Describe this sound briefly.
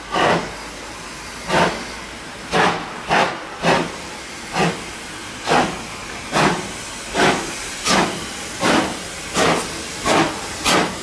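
Exhaust of BR Ivatt Class 2MT 2-6-2 tank locomotive 41312 chuffing as it pulls away with its train.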